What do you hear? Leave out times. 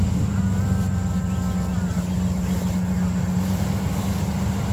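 Minivan engine running at a low, steady idle as the van creeps forward at walking pace over grass.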